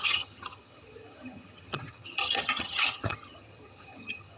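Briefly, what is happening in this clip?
Metal spoon scraping the inside of a stainless steel bowl and clinking against the rim of a glass jar as chilli pickle is spooned into the jar, in intermittent clinks and scrapes.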